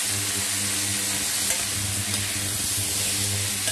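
Star fruit and tomato pieces sizzling in hot oil in a stainless steel kadai while a metal spatula stirs them, with a few light scrapes. A steady low hum runs underneath.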